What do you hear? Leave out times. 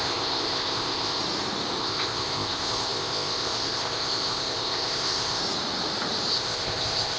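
A steady high insect drone over a constant hiss of outdoor ambience.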